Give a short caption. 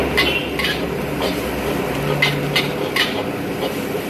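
Metal ladle and spatula scraping and clanking against a large wok as fried rice is stir-fried.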